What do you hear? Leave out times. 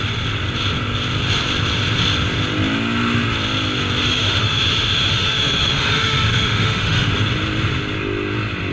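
Single-cylinder four-stroke engine of a KTM 450cc motocross bike running under throttle through sand, heard from a helmet-mounted camera. It revs up several times.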